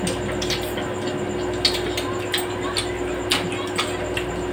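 Close eating sounds of people chewing fried chicken and rice and smacking their lips: soft, irregular clicks several times a second, over a steady low hum.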